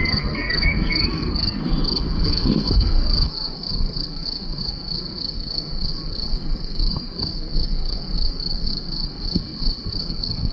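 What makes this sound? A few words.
cricket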